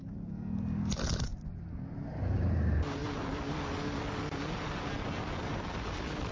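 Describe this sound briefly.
Two-stroke Yamaha YZ250X dirt bike engine running steadily.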